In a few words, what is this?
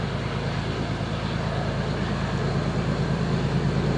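freight locomotive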